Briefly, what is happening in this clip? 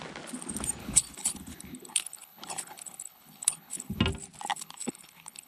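Irregular sharp clicks and light clinks: a lifejacket zipper tapping on a chest-mounted GoPro's microphone, mixed with handling clatter as a northern pike is unhooked with pliers at the boat's side.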